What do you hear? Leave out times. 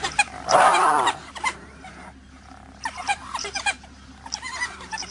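Spotted hyena and African wild dogs clashing.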